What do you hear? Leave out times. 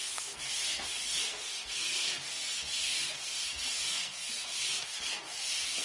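Drywall pole sander with 120-grit paper sanding dried joint compound on drywall in quick, continuous back-and-forth strokes: light sanding that only knocks down the edges of the mud.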